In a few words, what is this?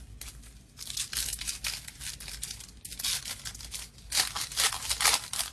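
card wrapper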